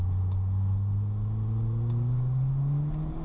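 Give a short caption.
Peugeot 205 Dimma's turbocharged engine heard from inside the cabin.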